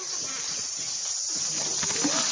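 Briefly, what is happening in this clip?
A steady, high-pitched insect chorus, with faint voices underneath.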